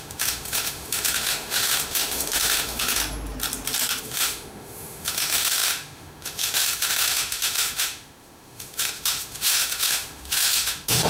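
Gan 356i magnetic 3x3 speedcube being turned fast through a speed solve: rapid, irregular clicking and clacking of the plastic layers, with a short lull about three quarters through. A heavier knock near the end as the solved cube is set down on the desk.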